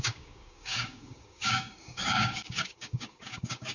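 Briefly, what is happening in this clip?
Metal putty knife scraping wood putty out of a tub and spreading it over wooden boards.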